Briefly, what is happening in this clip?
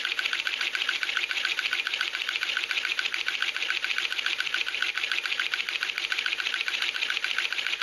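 Small 3D-printed piston air pump driven by a 380 DC motor on 5 V USB power, running steadily with a rapid, even mechanical chatter from its piston strokes as it pumps air.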